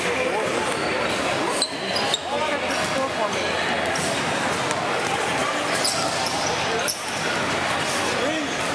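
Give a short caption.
Basketball bouncing on a hardwood gym floor with short, irregular knocks as players dribble and pass. Underneath is a steady babble of many voices echoing in a large gymnasium.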